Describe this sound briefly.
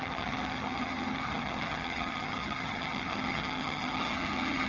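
Two-stroke Husqvarna enduro dirt bike engine, heard from on board.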